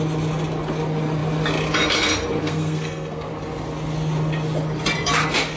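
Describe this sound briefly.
A hose-making machine's electric motor hums steadily. Irregular sharp metallic clinks and knocks sound over the hum as metal tools and mandrels are handled.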